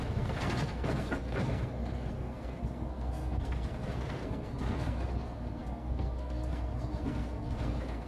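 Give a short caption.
Inside a moving city bus.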